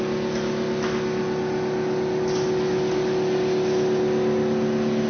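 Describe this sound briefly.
Portable hot-water extraction machine running steadily, its vacuum and pump motors giving a constant drone while the drapery wand is worked over sheer curtains. A few faint ticks are heard now and then.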